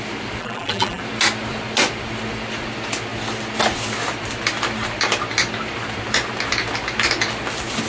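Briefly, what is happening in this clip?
Scattered sharp clicks and taps from a screwdriver and screw being worked into the tail of a foam RC plane, over a steady low hum. The screw is not catching its threads easily.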